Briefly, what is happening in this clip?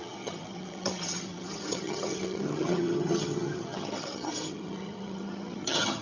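Three sharp knocks of a metal utensil against a cooking pan as semolina is added to boiling water and stirred.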